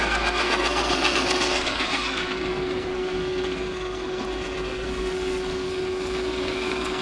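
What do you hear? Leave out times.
Corded electric garden shredder running with a steady motor whine while branches are fed in and chipped, the chipping heard as a grinding crackle.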